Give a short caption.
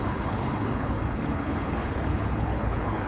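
Emergency vehicle siren sounding in passing road traffic.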